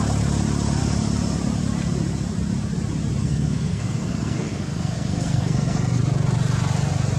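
Low engine rumble of passing motor vehicles. It is loudest at the start and swells again about six seconds in.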